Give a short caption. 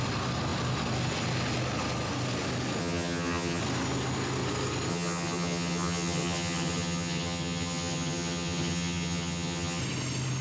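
Freight train cars rolling past on a curve: a steady rumble of steel wheels on rail with thin, high wheel squeal.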